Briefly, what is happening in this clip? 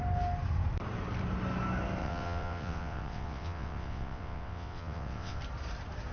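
Road traffic noise.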